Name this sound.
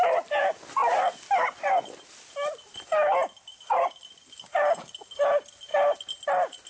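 beagle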